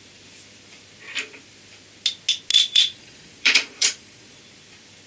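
Small steel parts clinking: the shop-made threading tool holder bar and its tool bit being handled, giving a quick run of sharp metallic clicks with a light ring, in two clusters.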